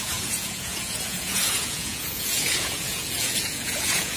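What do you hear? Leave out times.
Fern fronds and shrub leaves rustling and swishing as someone pushes through dense vegetation on foot, in a string of brief swishes.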